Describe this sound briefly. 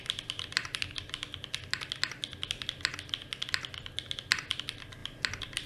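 Ozma60 aluminium 60% top-mount mechanical keyboard being typed on steadily, a fast, continuous run of key clacks with only brief pauses.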